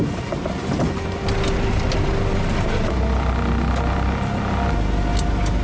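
Toyota FJ40 Land Cruiser's engine running at low revs as it crawls down a slippery mud track, with scattered knocks and clicks from the truck. The engine rumble gets louder about one and a half seconds in and then holds steady.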